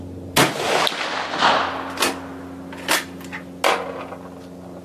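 A 6.5 mm Carcano M38 short rifle fires one shot with a cast-bullet load about half a second in, the report trailing off over the next half second. Several sharper, quieter clacks follow over the next few seconds, in keeping with the bolt being worked.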